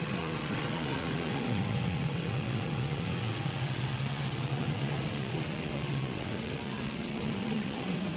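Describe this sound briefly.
A small engine running steadily under the murmur of a crowd.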